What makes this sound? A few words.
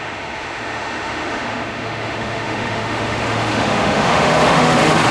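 train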